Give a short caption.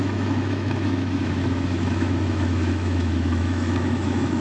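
Heavy diesel engines of a Demag H95 hydraulic excavator and a FAUN K85.5 dump truck running steadily, the excavator working as it swings and digs at the rock face.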